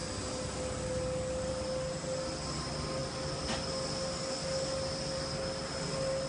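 Steady mechanical hum with an even, high whine that does not change, over a low rumble.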